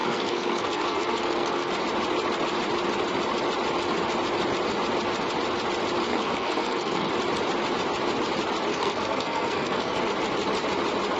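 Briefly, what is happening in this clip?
Automatic chewing gum machine running steadily: a fast, even mechanical clatter over a constant hum.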